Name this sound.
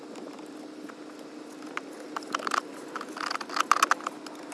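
spanner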